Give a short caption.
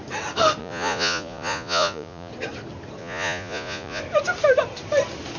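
A woman's distressed gasping breaths and short whimpering sobs, repeated irregularly, with no words.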